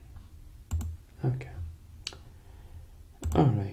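Computer mouse clicking: about four single clicks spaced roughly a second apart, with a voice starting just before the end.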